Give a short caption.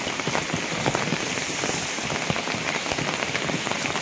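Steady rain falling, a dense patter of drops on the umbrella held overhead.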